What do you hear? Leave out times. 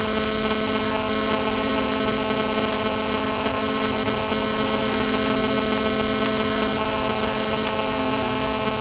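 European hornets buzzing in their nest inside a woodpile log, a steady, many-toned drone from the excited colony.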